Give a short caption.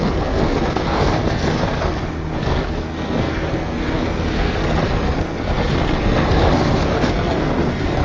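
Yamaha XJ750 inline-four engine running at road speed, with heavy wind noise on the microphone. The engine note shifts a few times as the rider changes speed.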